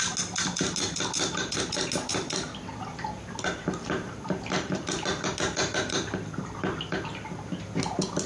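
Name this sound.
stirring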